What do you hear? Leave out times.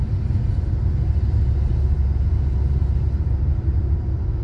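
Steady low road and engine rumble heard from inside a moving car.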